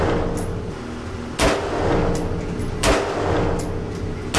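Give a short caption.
Anderson Frontline AR-15 pistol with an 11.5-inch barrel firing 5.56 rounds.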